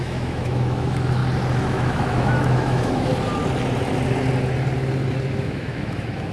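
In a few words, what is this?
motor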